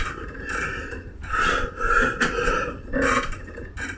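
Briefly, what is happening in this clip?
A man breathing and gasping with exertion during pull-ups on wooden wall bars, in many quick, repeated breaths.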